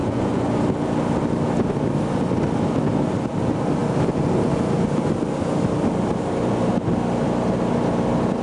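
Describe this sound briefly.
Jet boat engine running steadily at speed, heard from aboard, with wind buffeting the microphone and water rushing past the hull.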